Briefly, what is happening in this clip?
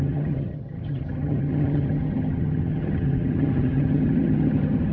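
Mercedes-Benz Citaro bus heard from inside while under way: its OM457LA six-cylinder diesel engine runs with road noise, the engine note rising and falling as the bus speeds up and slows.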